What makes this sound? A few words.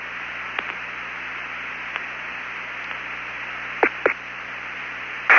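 radio static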